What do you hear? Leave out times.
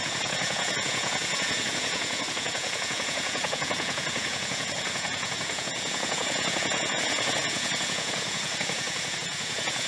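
RAF Chinook tandem-rotor helicopter hovering low, its twin rotors making a steady rapid chop over a high turbine whine.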